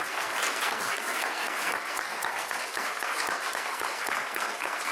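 An audience applauding: a steady patter of many hands clapping.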